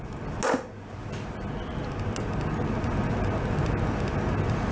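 Screwdriver knocking sharply once against the metal carburetor of a VW Beetle engine, working the carburetor top loose, with a fainter click a couple of seconds later.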